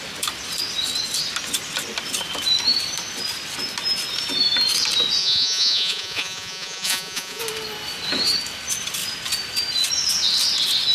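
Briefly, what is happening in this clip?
Knife blade shaving a thin bamboo strip as it is drawn past the edge, a string of short, irregular scraping ticks. Birds chirp in the background.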